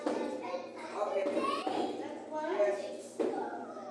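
Children's voices chattering and calling out, unbroken by any clear words, with two sharp impacts, one just after the start and one near the end.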